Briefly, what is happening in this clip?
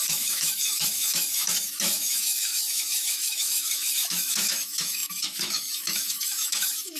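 Wire whisk beating milk and cornflour in a stainless steel pot. Quick, irregular clinks of the wires against the metal sides ride over a steady wet swishing.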